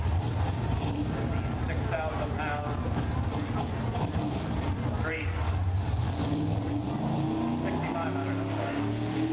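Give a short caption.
Modified gas pickup truck engine running loud at a truck pull.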